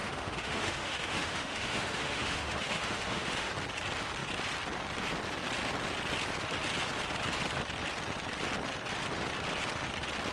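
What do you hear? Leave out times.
Wind rushing over a bike-mounted camera's microphone while racing on a road bicycle.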